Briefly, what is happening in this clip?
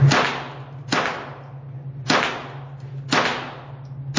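Smith & Wesson M&P 15-22 semi-automatic .22 LR rifle firing, each crack ringing briefly in an indoor range.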